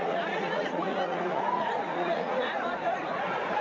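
A large crowd of many voices chattering and shouting at once, a steady din with no single voice standing out.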